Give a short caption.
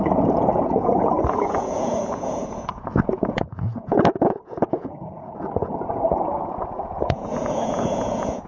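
Scuba diver breathing through a regulator underwater.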